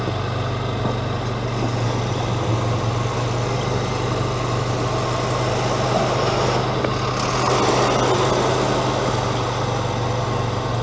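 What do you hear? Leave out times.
Polaris Ranger 4x4 utility vehicle's engine running with a steady low drone while driving.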